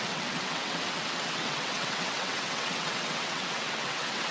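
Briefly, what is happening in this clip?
Steady river ambience: an even, unbroken hiss with no distinct events.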